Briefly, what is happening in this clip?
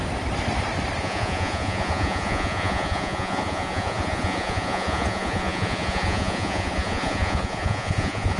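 Large waterfall plunging off a sea cliff into the sea: a steady, continuous rush of falling water and churning surf.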